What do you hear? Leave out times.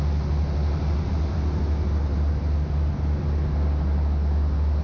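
Steady, loud low rumble of a diesel passenger train idling at the platform.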